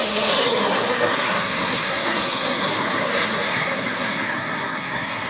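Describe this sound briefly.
Highway traffic: steady engine and tyre noise of road vehicles, swelling and easing as they pass.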